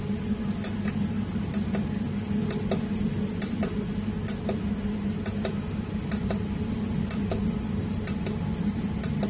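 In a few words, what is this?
push button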